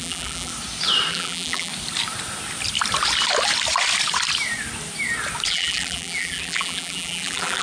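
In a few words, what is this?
water splash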